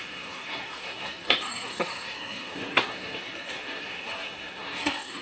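Butcher's cleaver chopping beef on a wooden tree-stump block: three loud chops spaced roughly one and a half to two seconds apart, with a couple of lighter knocks between them.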